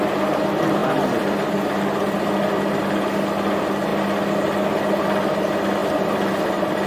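Stainless-steel centrifugal spin dryer running at a steady speed, its motor and drum giving an even hum as it spins washed potato slices to throw off the water before frying.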